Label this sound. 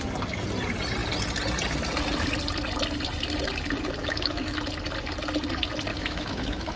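pouring water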